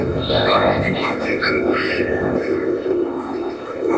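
Indistinct voices of people and children at play, with no clear words. A low rumble underneath fades out about two and a half seconds in.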